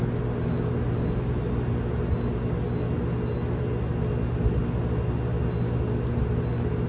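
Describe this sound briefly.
Steady hum of an Air-Con ductless mini-split indoor unit running.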